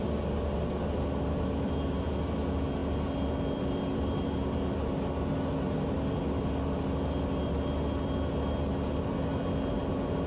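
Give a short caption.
Cabin noise aboard a KC-135 Stratotanker in flight: a loud, steady drone of its turbofan engines and airflow, a low rumble with steady hums.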